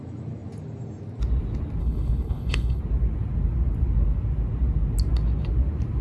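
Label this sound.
plastic cup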